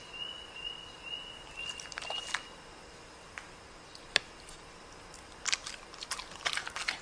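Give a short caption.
Crisp crackling and snapping of a fresh napa cabbage leaf being broken by hand on a wooden cutting board.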